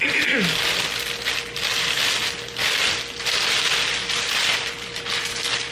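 Clear plastic wrapping crinkling and rustling in a run of tugs as it is pulled off a folded stroller, with a short vocal sound just under half a second in.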